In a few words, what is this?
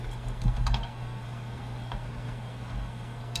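ratcheting wrench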